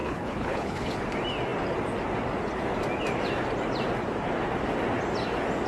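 Steady rushing water noise, with a few faint, short, high chirps scattered through it.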